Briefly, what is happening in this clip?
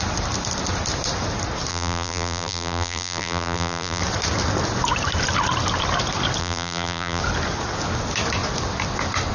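Plastic toy food and utensils being handled: scattered sharp clicks and taps of plastic pieces.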